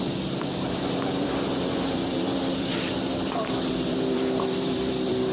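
A tennis ball bounced three times on a hard court, then a sharp racket strike on the ball about three and a half seconds in, with a few softer hits and bounces after. A steady low hum from a motor runs underneath.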